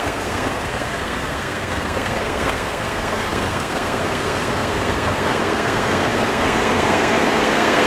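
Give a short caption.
A truck approaching and passing on the road.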